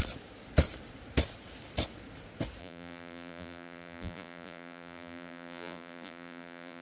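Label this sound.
hoe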